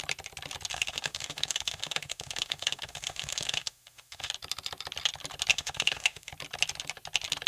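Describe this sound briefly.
Fast touch typing on a Happy Hacking Keyboard Professional 2 with Topre 45 g rubber-dome switches in its stock case and keycaps, set on a towel that isolates it from the desk.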